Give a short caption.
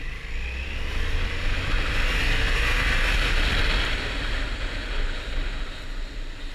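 Yamaha MT-07's parallel-twin engine heard from on board while riding through slow city traffic.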